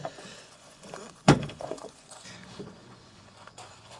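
Bonnet release lever under the dashboard of a Mk1 Ford Fiesta being pulled, with a single sharp clunk about one and a half seconds in as the catch lets go. Small knocks and rustles of handling come before it.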